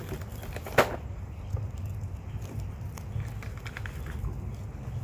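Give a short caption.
Guinea pigs chewing and crunching green bell pepper and grass, with scattered crisp bites.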